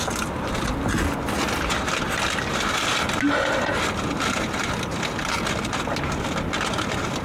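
Paper food wrapper crinkling and rustling as it is handled, with scattered small clicks.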